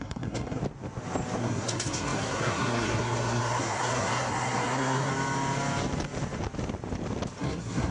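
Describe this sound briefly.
1995 Dodge Neon ACR race car heard from inside the cabin at speed: its four-cylinder engine runs hard under load over loud road noise and cabin rattle.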